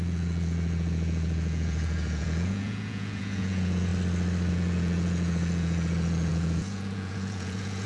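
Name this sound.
tractor engine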